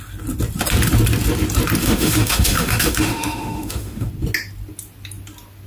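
Rapid clicking and rattling of a kitchen utensil stirring hard against a bowl, dying away about four and a half seconds in.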